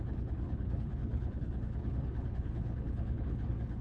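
Kenworth K100 cabover's diesel engine idling steadily, a low, even rumble heard from inside the cab; the truck is being left to idle because it has not run for a while.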